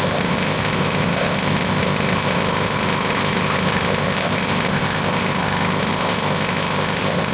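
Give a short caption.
Small engine of a tracked auger drilling rig running steadily at one unchanging pitch while the rig drives a spiral auger into the soil.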